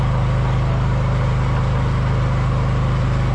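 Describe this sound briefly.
Honda engine on a hydraulic log splitter running steadily, its note shifting slightly a few times.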